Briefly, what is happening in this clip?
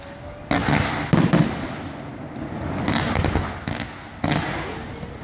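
Fireworks display.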